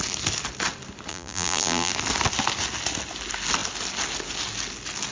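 Clear plastic shrink wrap being torn and peeled off a cardboard box set, crinkling and crackling, with one sharp, louder crack about two seconds in.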